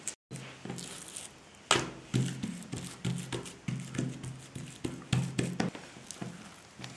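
Oiled hands patting and pressing bread dough flat on a wooden tabletop: a quick series of soft slaps and knocks, about three a second, starting about one and a half seconds in.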